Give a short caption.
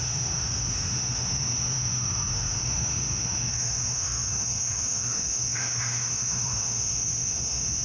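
A steady high-pitched chorus of crickets at night, with a low hum underneath and a few faint short rustles.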